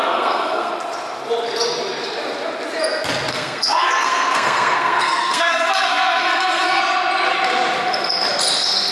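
Futsal ball being kicked and bouncing on a hard indoor court, with players' shouts echoing around a large sports hall.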